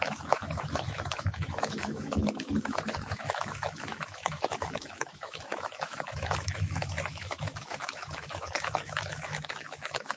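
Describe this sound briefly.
Light rain pattering on orange tree leaves and dripping: a dense, even sprinkle of drops. A low rumble comes and goes underneath.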